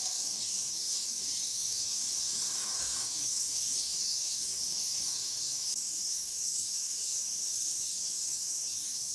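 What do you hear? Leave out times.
Steady, high-pitched drone of a summer cicada chorus, even in level throughout.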